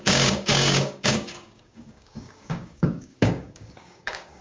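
DeWALT cordless impact driver running a 3-inch screw through a stainless grab bar flange into a tiled wall. It runs in two short bursts and stops about a second in. A few light clicks and knocks of metal parts being handled follow.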